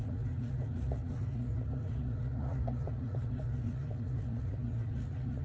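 Soft rustles and small clicks of a crochet hook working yarn into double crochet stitches, over a steady low hum, with one small knock near the end.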